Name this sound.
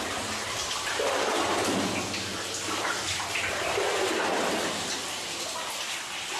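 wading water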